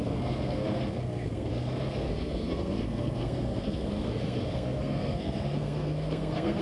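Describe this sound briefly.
Subaru Impreza's flat-four engine heard from inside the car as it is driven hard.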